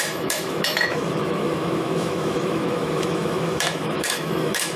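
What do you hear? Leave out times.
Hand hammer forging a red-hot Damascus steel blade blank on an anvil.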